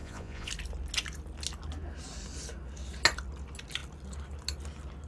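A person biting and chewing seasoned (yangnyeom) fried chicken close to the microphone: faint, irregular wet clicks and smacks of the mouth.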